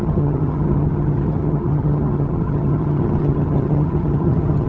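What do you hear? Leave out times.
Steady road and tyre noise inside the cabin of an electric Tesla Model 3 cruising at about 40 mph: an even low rumble with a faint steady high tone and no engine sound.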